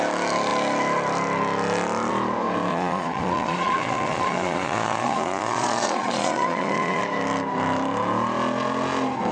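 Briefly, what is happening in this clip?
A car doing donuts: continuous tire squeal from the spinning, sliding tires over the engine revving up and down.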